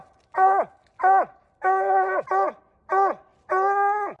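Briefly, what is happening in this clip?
A coonhound barking treed at the foot of a tree, the steady chop a hound gives when it has a raccoon up the tree.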